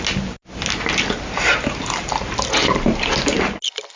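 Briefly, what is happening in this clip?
Close-miked eating sounds: wet chewing, biting and lip smacks with a dense run of small sticky clicks as grilled chicken inasal is pulled apart by hand and eaten.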